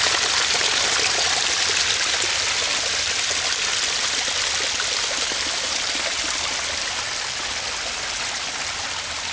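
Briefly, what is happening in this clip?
Sewage splashing and running as it spouts up through the holes of an overflowing sewer manhole lid and flows down a slope.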